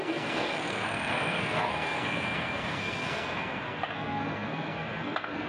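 Huge steel cauldron of meat broth at a hard rolling boil over a fire, a steady bubbling rush, stirred with a long iron rod. Its hiss thins out about three seconds in.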